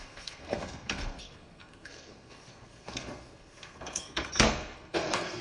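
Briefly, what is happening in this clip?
Refrigerator door being opened and items handled in its door shelves.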